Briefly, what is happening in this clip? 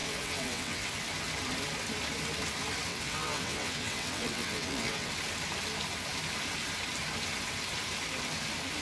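A steady stream of water pouring and splashing into a fish tank, churning its surface, with indistinct voices in the background.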